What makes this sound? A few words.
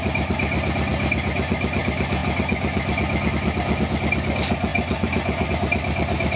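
car engine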